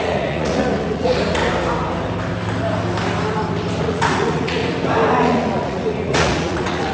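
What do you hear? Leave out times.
Table tennis ball being hit back and forth: sharp clicks of the ball off the paddles and bouncing on the table, in irregular runs of rallies.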